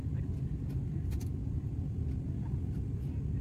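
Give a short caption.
Steady low drone of a turboprop airliner's engines and propellers heard from inside the passenger cabin in cruise flight, unchanging throughout.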